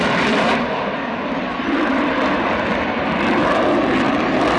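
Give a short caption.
A military fighter jet flying over.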